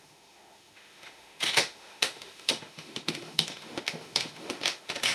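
Paper trimmer's blade carriage sliding down its rail to score cardstock, ticking in a quick uneven series of sharp clicks, about three a second. The clicks start about one and a half seconds in after a quiet start.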